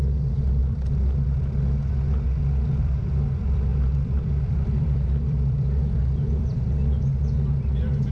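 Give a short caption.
Steady low rumble of wind buffeting and tyre noise picked up by a GoPro action camera mounted on a road bike riding on asphalt.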